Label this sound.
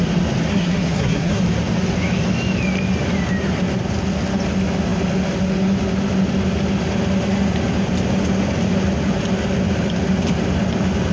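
vehicle engine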